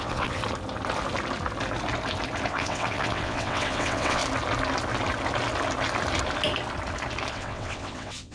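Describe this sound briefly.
A pot of braised short ribs (galbi-jjim) bubbling and crackling as it simmers.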